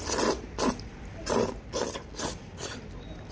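A person slurping thick noodles off chopsticks in a series of short, noisy sucks, about seven over four seconds.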